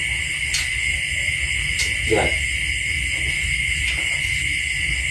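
Steady, unbroken high-pitched drone of night insects, with a couple of brief murmured words from people nearby.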